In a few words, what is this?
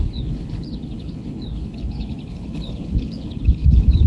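bird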